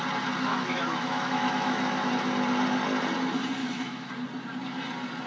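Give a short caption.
Light piston-engined propeller aircraft, RAF Grob Tutors with four-cylinder Lycoming engines, running on the ground with a steady, pitched drone.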